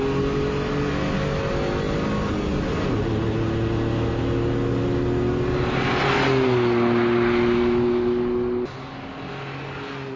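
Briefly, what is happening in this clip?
A 1.0-litre three-cylinder City Car Cup race car engine under load.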